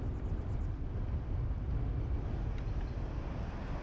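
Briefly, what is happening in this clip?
Steady rumble of wind buffeting a bike-mounted camera's microphone, mixed with tyre noise on asphalt, as a bicycle coasts downhill at speed.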